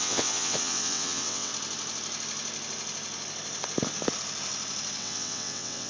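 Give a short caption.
1973 Dodge Dart's slant-six engine running, newly brought back to life, with a steady hum under a broad hiss.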